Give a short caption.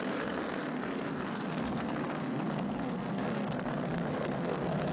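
Soyuz rocket engines at liftoff: a loud, steady roar that sets in suddenly and slowly deepens and eases as the rocket climbs away.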